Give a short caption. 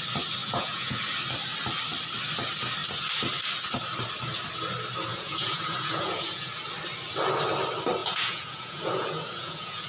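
Chopped onions, curry leaves and dal sizzling in hot oil in a wok: a steady frying hiss. Occasional sharp clicks and scrapes come as the silicone spatula stirs against the pan.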